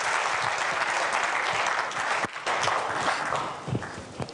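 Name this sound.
audience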